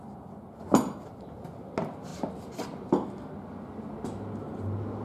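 Steel tire levers clinking and knocking against the cast wheel rim as a rear motorcycle tire is levered off. About seven separate sharp metallic clicks at uneven intervals; the loudest comes about a second in.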